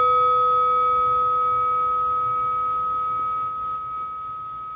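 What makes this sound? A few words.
singing bowl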